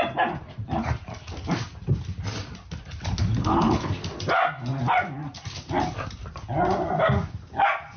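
Two Shetland sheepdogs play-fighting: a run of short, sharp barks and yips, with growls in between.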